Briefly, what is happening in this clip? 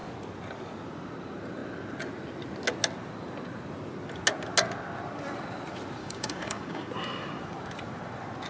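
Sharp, irregular metallic clicks and taps of a hand tool working on metal fittings of a diesel engine's fuel system, in small clusters.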